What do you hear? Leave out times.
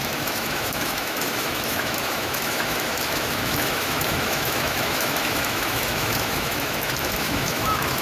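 Steady rain falling, with many individual drops ticking sharply on a hard surface.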